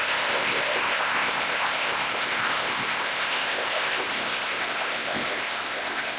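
Steady rushing hiss of running water from a spring, even and unbroken.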